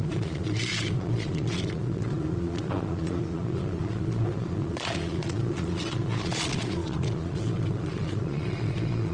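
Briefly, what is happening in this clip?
Hands unwrapping a plastic dehumidifier box: crinkling plastic shrink wrap, a foil seal being peeled off, and the plastic tub and lid clicking and scraping, over a steady low hum.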